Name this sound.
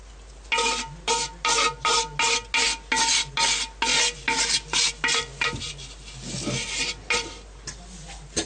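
clay pot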